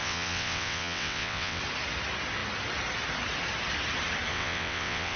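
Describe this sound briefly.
Small hail mixed with rain falling steadily on wet pavement and asphalt: an even, continuous hiss.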